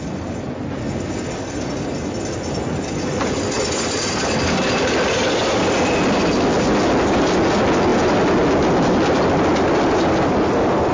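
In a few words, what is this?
train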